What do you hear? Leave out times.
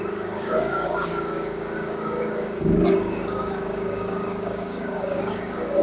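Mini excavator engine running steadily while the hydraulic arm is worked.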